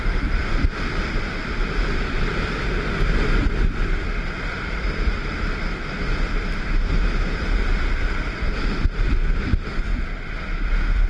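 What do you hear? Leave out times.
Wind buffeting the microphone during a downhill ski run, over the steady hiss and scrape of skis carving groomed snow.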